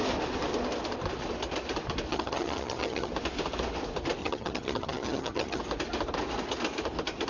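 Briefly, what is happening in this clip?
Diesel-hauled passenger train passing close by, its coaches rolling past with a rapid, continuous clatter of wheels over the rail joints.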